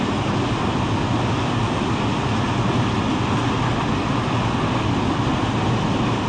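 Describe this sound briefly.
Freight train of grain hopper wagons approaching and passing.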